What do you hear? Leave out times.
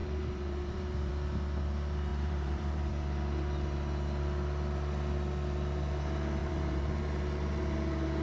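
Diesel engine of a compact earthmoving machine running steadily at constant speed.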